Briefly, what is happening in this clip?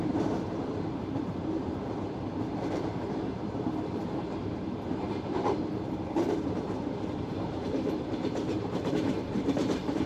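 Passenger train coaches running along the track at speed, heard from an open window: a steady rumble of wheels on rail.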